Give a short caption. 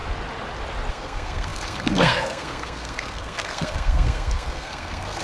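River water rushing steadily.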